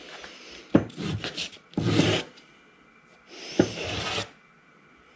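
A small wooden block rubbed by hand against a sheet of sandpaper: four short scraping strokes, two of them starting with a light knock as the block meets the paper, sanding and bevelling its edges.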